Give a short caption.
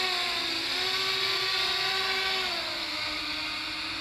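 Electric motors and propellers of a scratch-built multirotor RC flying saucer humming as it hovers, the pitch wavering with throttle.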